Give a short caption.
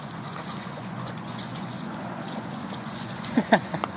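Water running from a garden hose onto a pot-bellied pig as it is hosed down, a steady hiss.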